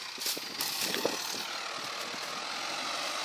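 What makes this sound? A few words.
tractor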